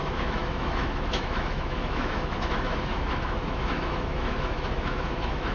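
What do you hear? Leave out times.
Semi truck's diesel engine idling steadily with a low rumble.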